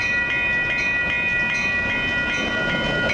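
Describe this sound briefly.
Railroad grade-crossing bell ringing in a steady repeating beat.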